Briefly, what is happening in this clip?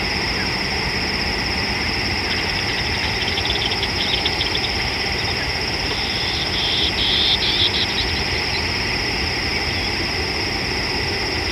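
Insect chorus: a steady, even high drone.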